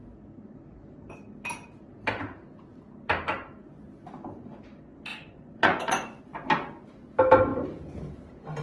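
Kitchen dishes and utensils clinking and knocking: about ten sharp, irregular clinks, some with a short ring, starting about one and a half seconds in.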